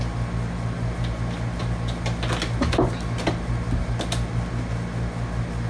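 A cat clambering up into the carpeted tube at the top of a cat tree: a cluster of light scratches and clicks of claws on the fabric-covered wood, with one sharp knock about two and a half seconds in. A steady low hum runs underneath.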